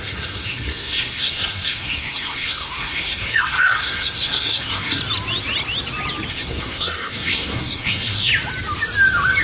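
Several birds singing and chirping, with whistled up-and-down glides, a rapid run of short falling notes around the middle and looping whistles near the end.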